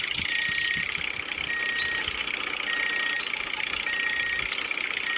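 Tractor engine sound running steadily, with a short high beep repeating about every second and a bit.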